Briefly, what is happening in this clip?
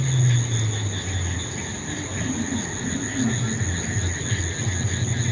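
Insects trilling in a steady, high, continuous chorus.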